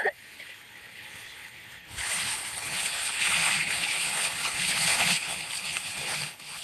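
Dry rice straw rustling as it is pulled up and gathered by hand, a steady hissing rustle starting about two seconds in. A short voice-like sound comes just before it.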